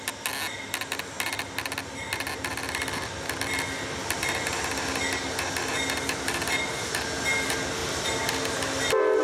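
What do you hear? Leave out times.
Amtrak GE P42DC diesel locomotive arriving slowly, its engine running steadily and growing louder as it nears.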